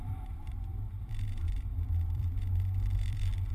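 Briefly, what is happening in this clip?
Toyota Corolla with a manual gearbox driven hard through an autocross course, heard from inside the cabin: a heavy low road and engine rumble, with the engine note rising and falling as the driver works the throttle.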